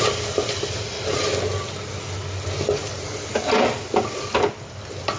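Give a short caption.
Wooden spatula stirring and scraping spice masala around the inside of an aluminium pressure cooker, the paste sizzling in hot oil.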